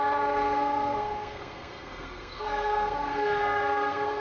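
Horn of a CC206 diesel locomotive hauling empty flat wagons, a chord of several steady notes. It sounds twice: a blast of about a second and a half, then a second, longer blast starting about two and a half seconds in.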